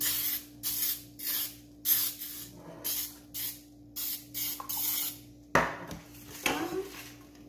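Aerosol can of non-stick baking spray hissing in quick short spurts, several a second, as it coats a round cake pan. A single knock about five and a half seconds in breaks the spraying, which then resumes in longer spurts.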